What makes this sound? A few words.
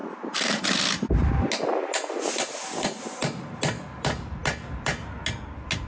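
hammer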